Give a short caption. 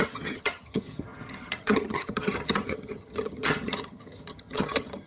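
Irregular clicks and knocks of hard plastic food-processor parts, the base housing and a small circuit board, being handled and set down on a countertop, with a few louder knocks.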